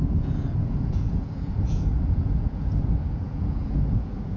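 Road and engine noise inside a moving car's cabin: a steady low rumble of tyres on the highway.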